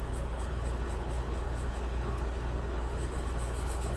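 Charcoal pencil scratching on sketchbook paper in short, quick shading strokes, about four or five a second, pausing briefly partway through. A steady low hum runs underneath.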